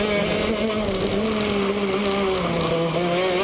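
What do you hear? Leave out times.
Two-stroke shifter kart engine running at high revs through a lap, heard from the front of the kart.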